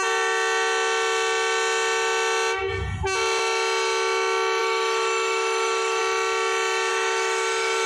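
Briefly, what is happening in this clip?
Pakistan Railways ZCUP-30 diesel locomotive horn sounding two long, steady departure blasts.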